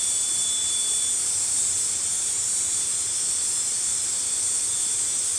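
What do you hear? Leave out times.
Steady, high-pitched chorus of insects shrilling.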